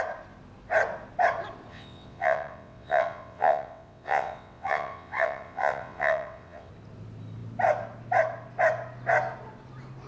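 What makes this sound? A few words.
dog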